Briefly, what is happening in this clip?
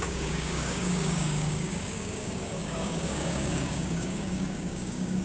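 A road vehicle's engine running steadily nearby.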